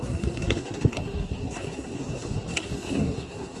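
A banknote fed into a payment kiosk's bill acceptor and drawn in, with a few faint clicks over steady outdoor background noise.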